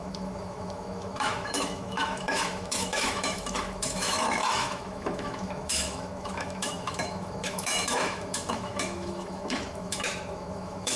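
A metal spoon scraping and clinking irregularly against the sides and bottom of an aluminium pressure cooker while stirring cashews and raisins frying in ghee, with a light sizzle of the hot ghee underneath.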